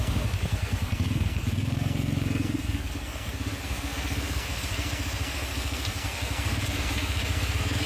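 A small engine running with a steady low putter, louder for about a second around one and a half seconds in, under the hiss of heavy rain.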